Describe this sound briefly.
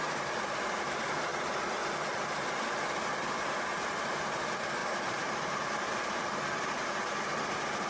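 Combine harvester engine running steadily at working speed, a constant drone with a few steady tones over a noisy whir.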